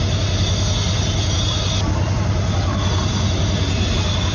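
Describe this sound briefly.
Steady outdoor background noise: a continuous hiss with a thin high drone over a low hum.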